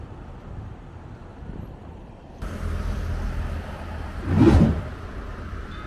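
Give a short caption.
Outdoor city street ambience with a steady low traffic rumble.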